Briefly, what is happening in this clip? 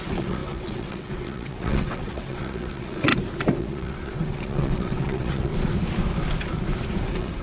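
Mountain bike ridden fast over a bumpy grassy forest singletrack: a steady rumble from the tyres and the frame, with wind buffeting the camera microphone. Frequent sharp knocks and rattles come as the bike hits bumps.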